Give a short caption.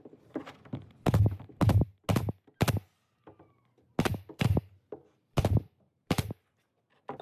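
Pneumatic nail gun firing into a pine board on a wooden tabletop.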